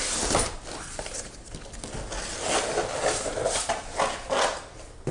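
Cardboard shipping carton flaps rustling and scraping as a fabric gig bag holding a bass guitar is slid out of the long box, in a string of irregular rustles with a sharper scrape near the end.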